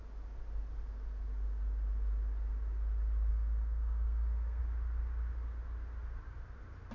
few meters below reflector, winter